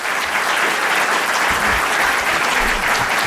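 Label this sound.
applause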